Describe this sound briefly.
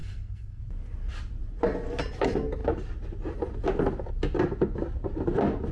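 Hands fitting plastic parts on a Kawasaki Bayou ATV.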